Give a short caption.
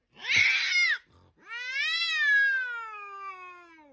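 Domestic tabby cat yowling angrily over and over: about ten calls, some short, harsh and loud, others long and drawn out, sliding down in pitch.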